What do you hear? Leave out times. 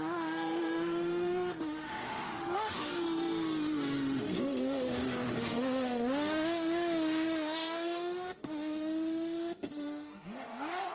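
Porsche 911 GT3 rally car's flat-six engine driven hard on a stage, its pitch repeatedly climbing high and dropping sharply at each gear change, with swoops down and back up as it brakes and accelerates again.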